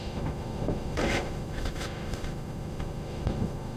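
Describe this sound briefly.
Scattered light clicks and knocks of dishes and cutlery being handled as food is laid out on a table, over a steady low hum.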